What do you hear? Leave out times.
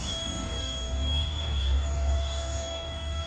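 The 64mm electric ducted fan of an RC jet whining steadily in flight.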